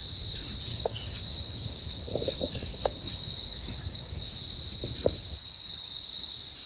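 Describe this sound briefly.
Crickets trilling steadily in one high, unbroken chorus.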